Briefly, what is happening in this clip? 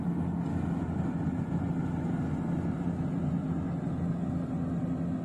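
Yanmar AW70V rice combine harvester's diesel engine running.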